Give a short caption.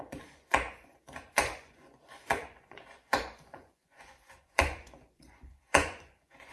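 Kitchen knife chopping a Toblerone chocolate bar into small pieces on a wooden cutting board.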